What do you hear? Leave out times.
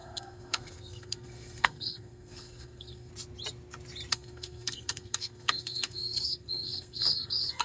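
Pigeon squab begging in a nest box.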